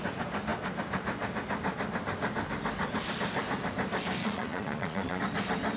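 Ivatt Class 2MT 2-6-2 tank locomotive 41241 working under steam, its exhaust beating quickly and evenly at about five beats a second, with short bursts of steam hiss about two and a half and three and a half seconds in and again near the end.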